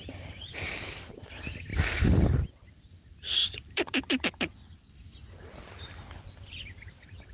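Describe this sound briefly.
Outdoor sound with low rumbles of wind or handling on the microphone.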